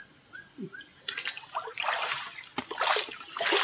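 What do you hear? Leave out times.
Pond water splashing and sloshing as people wade chest-deep through it.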